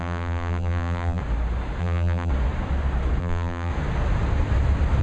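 A steady roar of noise with a heavy, uneven low rumble.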